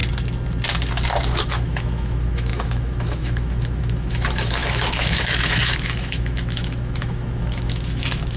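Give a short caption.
Foil-paper trading-card pack wrapper crinkling and tearing in three louder bursts, with quick small clicks of cardboard cards being flicked through in between. A low steady hum runs underneath.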